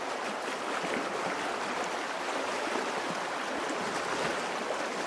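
Fast, shallow river rushing and splashing over a stony riffle: a steady, even rush of water.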